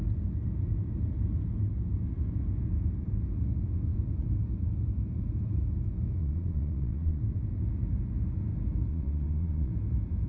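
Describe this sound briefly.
Steady low rumble of a jet airliner's engines and airframe, heard from inside the passenger cabin while the plane rolls on the ground before takeoff.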